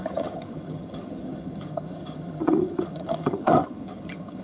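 Metal spoon scooping and scraping food into a plastic blender cup, with small clicks and taps and one sharp knock against the cup about three and a half seconds in. A faint steady hum sits underneath.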